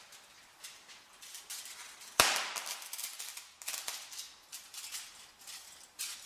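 Aluminium foil shorted across a 30 mF electrolytic capacitor bank charged to about 100 V: one loud, sharp crack about two seconds in as the discharge blasts through the foil. Shorter crackles and foil rustling come before and after, with several more crackles in the last few seconds.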